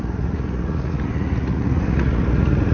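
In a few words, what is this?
engine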